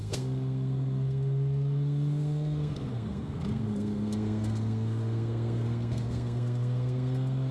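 Toyota Supra MK4's turbocharged 2JZ inline-six running under throttle while driving, its note rising slowly, with a gear change about two and a half seconds in.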